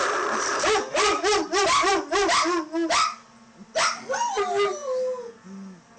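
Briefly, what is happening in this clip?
Dogs howling.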